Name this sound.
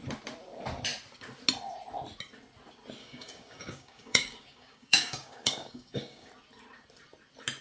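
cutlery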